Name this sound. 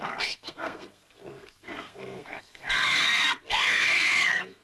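pig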